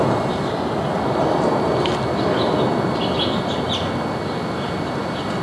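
Bird calling: a quick series of short, high chirping notes around the middle, over a steady background hiss.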